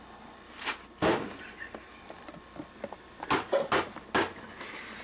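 A phone book striking a person lying on the floor under a blanket: one strong thud a little over half a second in, then four quicker thumps in a cluster about three seconds in, over a steady hiss.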